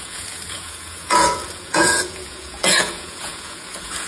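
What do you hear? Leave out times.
Metal spoon scraping and knocking against a stainless steel pan as vegetables are stir-fried without oil, with a faint steady sizzle underneath.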